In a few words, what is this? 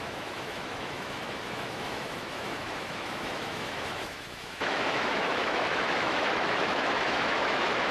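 river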